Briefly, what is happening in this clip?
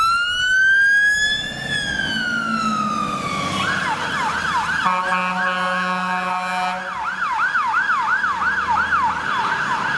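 Emergency vehicle siren coming on over road traffic noise.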